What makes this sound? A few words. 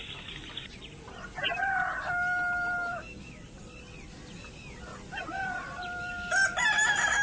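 rooster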